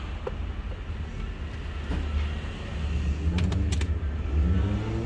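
Sharp plastic clicks of car wiring-harness connectors being handled, one just under half a second in and a quick cluster about three and a half seconds in, over a steady low rumble.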